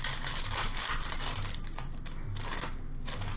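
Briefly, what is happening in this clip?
Hockey card pack wrapper being torn open and crinkled by hand, in two bouts of crackling.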